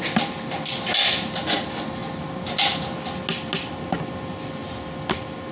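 Vinyl siding panel and tools being handled on a saw table: scattered light clicks and knocks, the sharpest about a second in.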